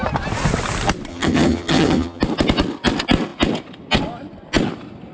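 Volley of shotgun fire from several goose hunters shooting at once: a dozen or more sharp shots in quick, irregular succession over about four seconds, starting about a second in.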